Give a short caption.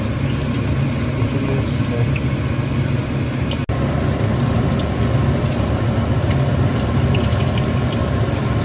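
Cubes of tofu sizzling as they fry in oil in a nonstick frying pan, over a low steady hum.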